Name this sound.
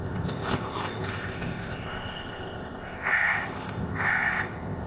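crow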